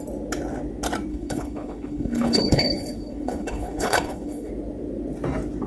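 Metal kitchen utensil clicking and scraping against a frying pan and a glass pot as fried potato pancakes are lifted across: a string of short, sharp taps, with the loudest a little after the middle. A faint steady hum runs underneath.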